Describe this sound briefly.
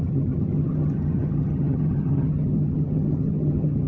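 Steady low cabin drone of an Airbus A330-900neo climbing out after take-off: the wing-mounted Rolls-Royce Trent 7000 turbofan at climb thrust together with airflow noise, heavy in the low end and unchanging throughout.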